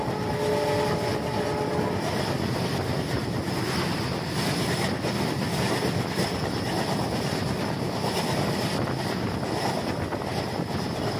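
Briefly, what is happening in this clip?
Running noise of an express train coach at speed, heard at an open door: a steady rush of air and wheels on rail.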